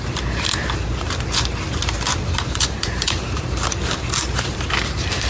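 Small craft scissors snipping through glossy magazine paper in a string of faint, irregular cuts as a picture is cut out along its edge.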